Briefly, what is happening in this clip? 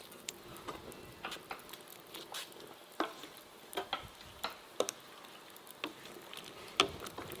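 Kitchen knife chopping garlic cloves on a wooden cutting board.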